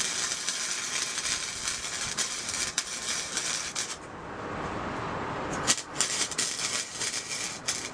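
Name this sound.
welder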